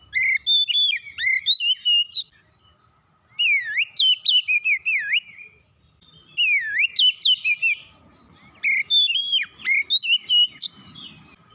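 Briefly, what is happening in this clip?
Oriental magpie-robin singing.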